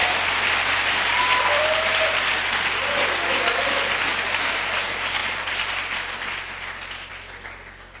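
Large congregation applauding together, with a few voices calling out over the clapping; the applause slowly dies away toward the end.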